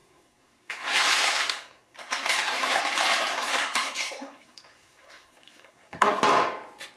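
Ice cubes and water clattering and sloshing in a plastic bucket, in three bursts of about a second or two each.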